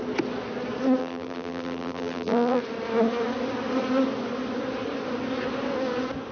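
Honey bees buzzing around an opened hive: a steady hum that swells louder a few times, bending in pitch as bees fly close by. A single sharp click about half a second in.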